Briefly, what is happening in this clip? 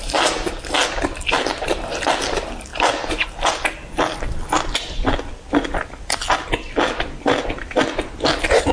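A person biting and chewing a flatbread sandwich stuffed with cabbage, enoki mushrooms and sausage.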